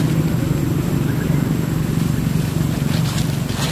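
A steady low hum, with a few faint rustles of a baby macaque stepping through grass and dry leaves, clearest near the end.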